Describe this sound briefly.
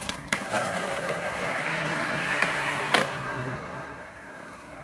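Skateboard wheels rolling over rough, cracked asphalt.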